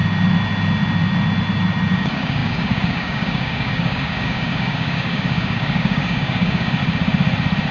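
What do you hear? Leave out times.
Boeing AH-64 Apache helicopter running on the ground: the twin turboshaft engines whine steadily under the noise of the turning rotors.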